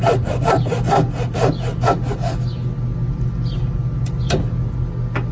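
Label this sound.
hand saw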